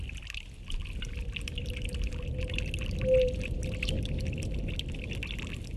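Trickling, pouring water over a thin steady held tone that swells briefly about three seconds in, with a low rumble underneath.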